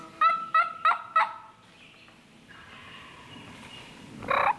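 Turkey calls: a loud call just after the start, a quick run of about five sharp pitched notes over a second and a half, then another loud burst near the end.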